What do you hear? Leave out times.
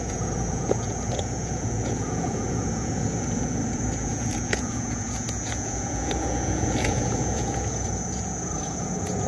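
Dry leaf litter rustling and crackling as hands clear the ground and set a cloth-covered bird cage down, with scattered sharp clicks. A steady, high-pitched insect drone runs underneath.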